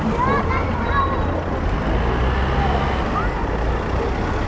Berlin: Vermessungspunkt Maybachufer / Bürknerstraße - Klangvermessung Kreuzkölln ::: 29.03.2011 ::: 10:15